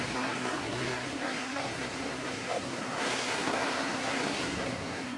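Wood chipper running, its engine a steady drone, while a cut Christmas tree is fed in and shredded. The chipping grows louder and harsher about three seconds in, then eases just before the end.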